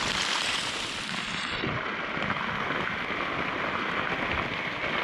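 Steady rush of a small waterfall, with falling water splashing onto a polyester rain-jacket sleeve held out in the stream.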